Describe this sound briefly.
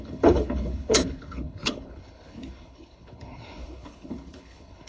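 Metal clicks and knocks of a hand tool working the fixing nuts off the burner cover of a Worcester Greenstar Junior gas boiler, with scattered sharp taps and light rattling between them.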